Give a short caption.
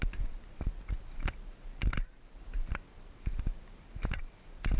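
Footsteps climbing stone stairs.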